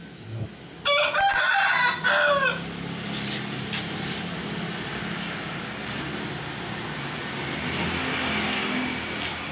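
Two sharp clicks, then a rooster crows once, loud, about a second in, the call falling in pitch at its end; a steady low background hum follows.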